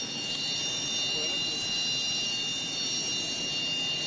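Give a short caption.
A parked jet airliner's turbines running with a steady high whine over a low rumble, with indistinct voices of people talking nearby.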